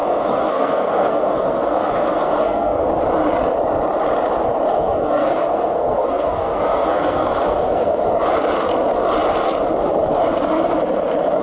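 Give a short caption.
Skateboard wheels rolling fast over street asphalt and paving: a steady rolling noise with occasional sharp clicks.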